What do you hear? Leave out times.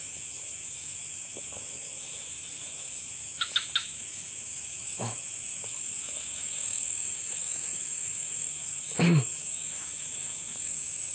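Steady, high-pitched chorus of night insects such as crickets, with a few brief knocks and rustles from movement.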